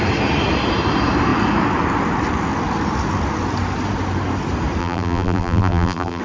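Steady city street noise: a low traffic rumble from passing vehicles.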